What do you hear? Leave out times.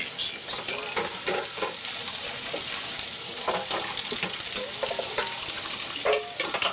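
Pieces of chicken thigh frying in oil in a frying pan: a steady sizzle with many small crackles and pops.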